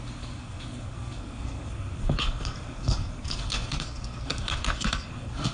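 Laptop keyboard clicking: irregular key taps in quick runs, starting about two seconds in.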